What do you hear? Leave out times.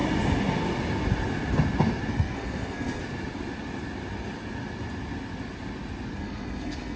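NSWGR C35 class steam locomotive 3526 and its heritage carriages passing through a station.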